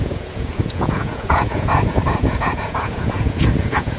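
A Newfoundland dog panting faintly in short, even breaths, about three a second, starting about a second in.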